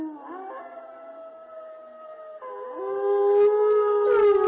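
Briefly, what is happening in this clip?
A chorus of wolves howling.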